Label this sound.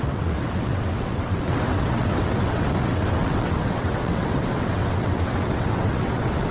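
stream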